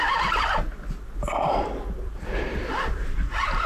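A man's breathing, three or four short audible breaths about a second apart.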